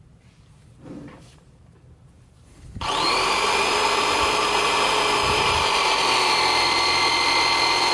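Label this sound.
hydraulic pump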